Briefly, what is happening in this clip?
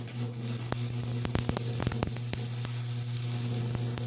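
Electric arc welding.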